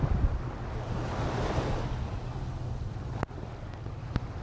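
Small waves washing on a sandy bay shore, with wind rumbling on the microphone. Two sharp clicks come near the end.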